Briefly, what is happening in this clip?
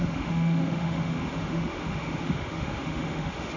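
A car engine idling, a steady low hum.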